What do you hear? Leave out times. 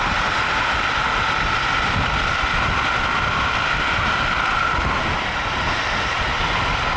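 Triumph Bonneville T120 parallel-twin motorcycle engine running at a steady cruise, mixed with wind noise buffeting the microphone.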